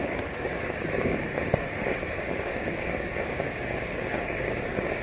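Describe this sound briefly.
Low-noise 'Silent Mode' ground fountain firework burning with a faint, steady hiss of spraying sparks and a few small crackles.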